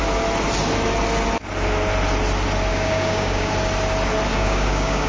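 Steady, loud machinery drone in a railway tunnel under construction: a low rumble with several held whining tones over it, broken by a brief drop about a second in.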